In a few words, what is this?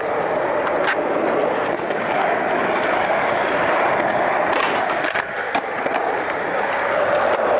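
skateboard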